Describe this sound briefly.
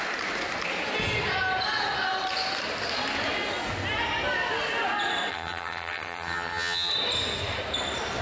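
Echoing voices of players and spectators calling and cheering in a large gym, with a volleyball being hit and bouncing on the hardwood court.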